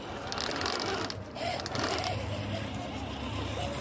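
RC scale crawler's small electric motor and gearbox whining as it creeps over wooden planks, cutting out briefly about one and a half seconds in, then running on.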